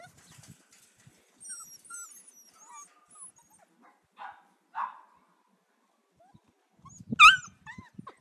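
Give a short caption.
Seven-week-old Australian labradoodle puppies yapping.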